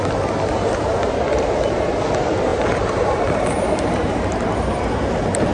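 Busy terminal crowd hubbub: many indistinct voices blending into a steady murmur, with a few faint clicks.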